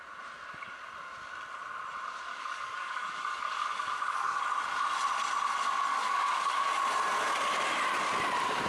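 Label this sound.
train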